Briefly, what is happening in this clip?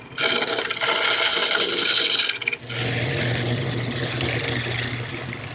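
Wood lathe turning a large almond root ball while a turning tool scrapes and cuts the spinning wood.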